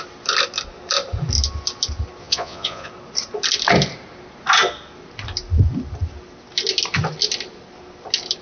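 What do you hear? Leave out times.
Rubber V-belts being worked by hand onto the multi-groove motor pulley of a Colchester Triumph 2000 lathe: irregular clicks and light knocks as the belts and pulley are handled, with a few longer rubbing scrapes.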